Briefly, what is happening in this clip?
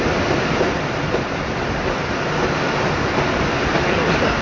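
Steady running noise of a moving passenger train, with the rumble and rattle of the carriage on the rails, heard from on board.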